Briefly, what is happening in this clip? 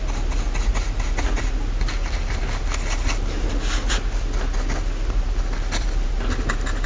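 Fine paintbrush scratching in many short, irregular strokes over the ridged surface of a 3D-printed plastic badge, faint and close, over a low steady hum.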